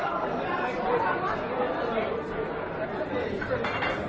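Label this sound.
crowd chatter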